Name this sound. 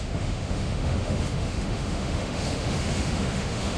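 freight train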